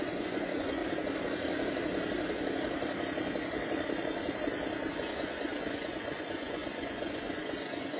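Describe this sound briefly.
Heavy diesel vehicle engine idling, a steady noisy hum.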